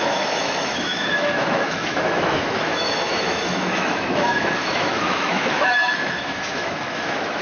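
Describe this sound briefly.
A long freight train of broad-gauge covered box wagons rolling past: steady loud wheel-on-rail noise with clattering over the rail joints and brief high-pitched wheel squeals.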